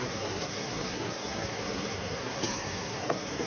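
Steady, even rush of outdoor background noise from the footage's own sound, with no distinct events in it.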